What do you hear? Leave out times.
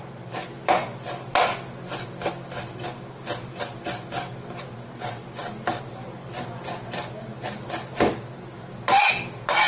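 Kitchen knife finely chopping green vegetables on a plastic cutting board.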